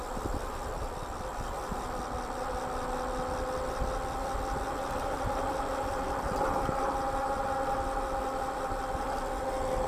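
Lyric Graffiti e-bike cruising at a steady speed: the drive gives off a steady hum that holds its pitch, with low wind rumble on the microphone.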